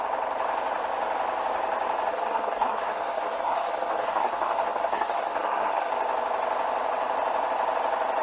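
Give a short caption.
Hoover front-loading washing machine spinning, its motor's high whine rising slowly and steadily as the drum picks up speed.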